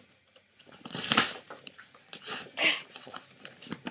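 Boston Terrier biting and tearing a cardboard box: a few short bursts of cardboard ripping and crunching, after a quiet moment at first.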